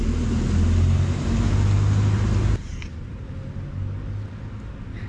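Low rumble of a passing motor vehicle's engine, rising a little and then cut off abruptly about two and a half seconds in, leaving quieter background.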